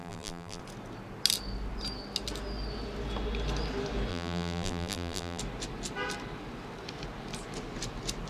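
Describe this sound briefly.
Small sharp clicks and ticks of a precision screwdriver working the housing screws of an old BlackBerry phone.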